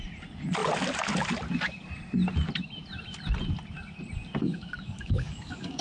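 Sounds of an angler moving about a fishing boat: a brief rushing splash about a second in, then scattered low knocks and thumps on the boat, with faint birds chirping.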